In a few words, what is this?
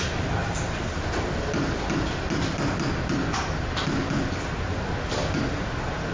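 stylus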